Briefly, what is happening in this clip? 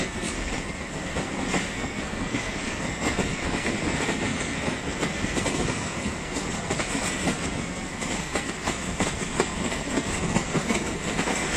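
Passenger coaches of a moving train running along the track, heard from an open coach door: a steady rumble and rattle of the wheels with irregular clickety-clack over the rail joints, getting a little louder as it goes.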